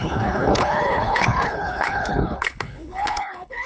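Several voices singing and chanting together over steady rhythmic hand-clapping, roughly one or two claps a second.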